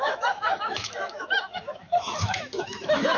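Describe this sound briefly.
Studio audience laughing, many voices together.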